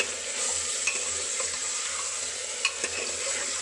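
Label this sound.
frying meat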